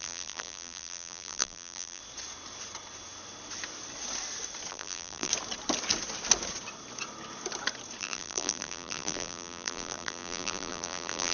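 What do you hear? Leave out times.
Dashcam audio from inside a moving vehicle: scattered sharp rattles and knocks from the cab over a steady background hiss and a faint constant whine.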